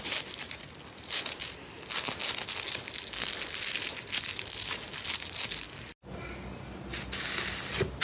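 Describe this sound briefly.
Hands working slime, with a dense crackle of small pops and tearing: a soft fluffy slime is squeezed and pulled apart.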